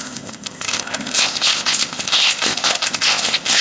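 Foil wrapper of a Topps baseball card pack being handled and torn open: crinkling and tearing, with several louder bursts of crackle in the second half.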